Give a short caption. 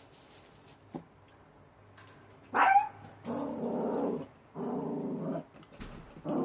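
A small dog vocalizing: a sharp rising yelp.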